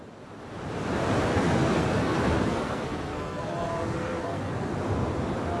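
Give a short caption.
Ocean surf breaking over rocks and washing up a sandy beach.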